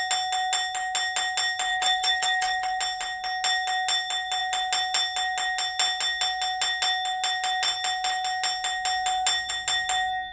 Sound effects > Other
Glass applause 20
applause, cling, clinging, FR-AV2, glass, individual, indoor, NT5, person, Rode, single, solo-crowd, stemware, Tascam, wine-glass, XY